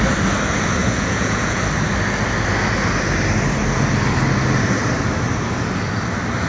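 Steady roadside traffic noise with a faint low engine hum, slowly fading.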